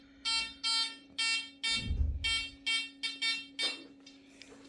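Amiral XP-4 discriminating metal detector beeping in a quick series of short pitched tones, about two to three a second, as a bracelet is swept past its coil at about 45 cm: the detector signalling the target at that depth. The beeps stop near four seconds in, over a steady low hum, with a soft thud about two seconds in.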